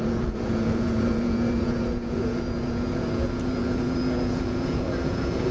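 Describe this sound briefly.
Cabin noise of a Boeing 777 with GE90-85B turbofan engines rolling along the runway after touchdown: a steady rumble with a low hum that slowly rises in pitch.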